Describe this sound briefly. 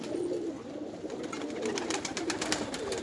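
A flock of domestic pigeons cooing continuously, many birds overlapping into a steady low murmur. Three bursts of rapid clattering stand out.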